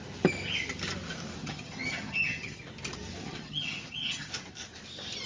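Birds chirping on and off in short high chirps, with a few light clicks from pliers twisting aluminium wire.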